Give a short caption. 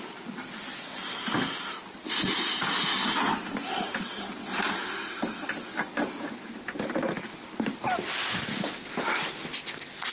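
Handling noise: rustling, scraping and scattered clicks as the camera is moved about.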